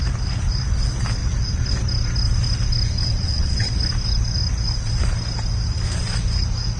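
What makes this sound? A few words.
insect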